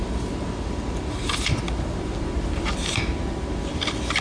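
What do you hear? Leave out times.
Hands handling a SteelSeries Arctis 5 gaming headset: fingers rubbing and turning the plastic earcup.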